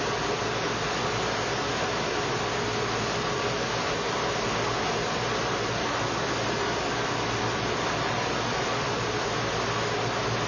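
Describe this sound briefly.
Industrial brush sanding machine running: abrasive brush heads spinning against wooden workpieces on a conveyor. It makes a loud, steady rushing noise with a faint hum in it.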